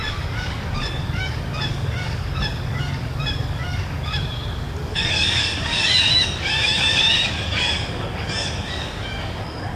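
Many short, high-pitched animal calls overlapping one another, swelling into a louder burst of calls about halfway through.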